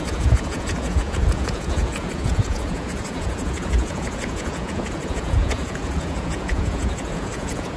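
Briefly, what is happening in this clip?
ESEE CR 2.5 knife blade shaving thin curls off a stick of dead wood to make a feather stick: faint, repeated scraping strokes.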